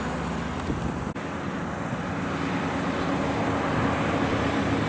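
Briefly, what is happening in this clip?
Heavy diesel trucks working up a steep grade. A cab-over logging truck with a Cummins diesel pulls away uphill with its engine pitch changing in steps.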